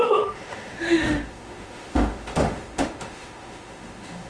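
A rubber ball thudding on a wooden floor three times, about half a second apart; the first two thuds are the loudest.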